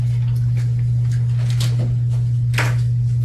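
A steady low hum, with a few faint knocks and rustles about one and a half and two and a half seconds in.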